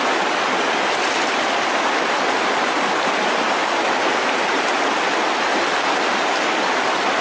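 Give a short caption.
Shallow, rocky stream running steadily over stones: an even, unbroken rush of water.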